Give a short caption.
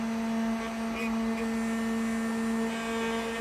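Homemade CNC router carving a block of candle wax with a small engraving bit: a steady motor hum with a strong, even pitch that grows a little louder at times.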